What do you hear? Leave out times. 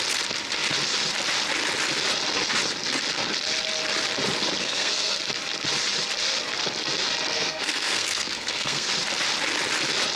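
Christmas wrapping paper being ripped and crumpled off gift boxes by several people at once.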